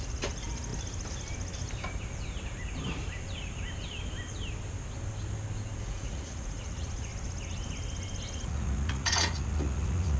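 Birds chirping over a steady high insect buzz, with a few faint clicks and one sharp clack near the end as the brake parts are handled. A low hum comes up in the last few seconds.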